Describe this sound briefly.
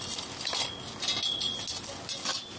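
Galvanized steel tubes of a compost tumbler stand knocking and clinking together as they are handled and fitted, irregular sharp metal knocks, several with a brief ring.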